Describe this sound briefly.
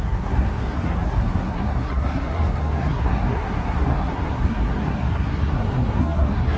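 Steady low rumble with a hiss above it: outdoor background noise, with a few faint ticks.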